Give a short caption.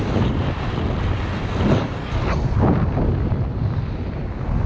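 Strong wind buffeting the microphone of a paraglider pilot's camera in flight: a loud, steady rumble that swells and eases in gusts.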